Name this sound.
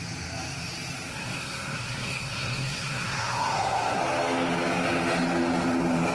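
turboprop airliner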